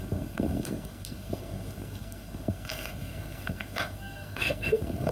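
A sleeping brown dog moving its jaws through a bad dream: quiet, scattered mouth clicks and smacks that come thicker and louder over the last two seconds, with a short squeak about four and a half seconds in.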